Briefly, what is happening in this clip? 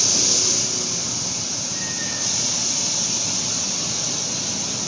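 Electric multiple-unit commuter train running over the tracks and points of a rail yard, a steady rumble.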